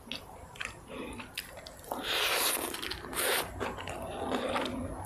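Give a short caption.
Close-miked eating: biting, chewing and crunching through fried rice vermicelli with bean sprouts and peanut sauce, with wet mouth clicks throughout and a few louder sharp bursts.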